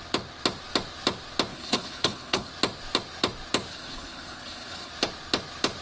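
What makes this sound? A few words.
hammering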